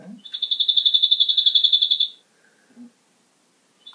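Recorded bird call played from a tablet's speaker: a high, rapid trill of about ten pulses a second that swells in loudness for under two seconds and then stops, the same call starting again near the end.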